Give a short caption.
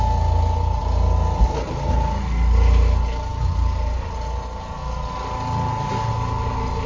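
Oreck Orbiter orbital floor machine running: a steady motor hum and whine as its pad scrubs carpet.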